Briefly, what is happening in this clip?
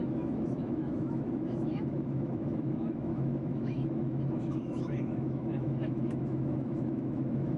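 Steady drone of a jet airliner's engines and rushing air heard from inside the passenger cabin during descent, holding an even level, with faint light ticks over it.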